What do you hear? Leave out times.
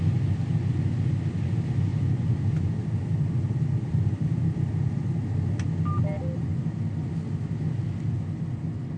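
Combine harvester running under way, a loud, steady low rumble.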